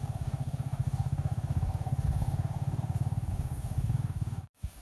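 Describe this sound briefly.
A small engine running off-screen with a rapid, even pulse.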